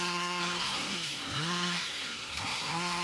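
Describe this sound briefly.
Stihl FS85 two-stroke trimmer engine driving a hedge trimmer attachment through shrubs, its throttle opened and eased off over and over.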